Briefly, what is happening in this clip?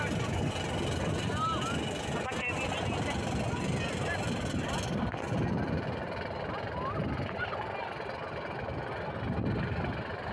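Wind rumbling on the microphone over indistinct crowd voices out in the open.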